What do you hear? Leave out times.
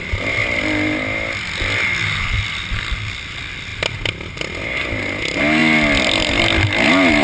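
Motocross dirt bike's engine recorded on board, revving up and falling off again and again as the rider works the throttle and gears at race pace, with wind noise and a steady high-pitched whine underneath.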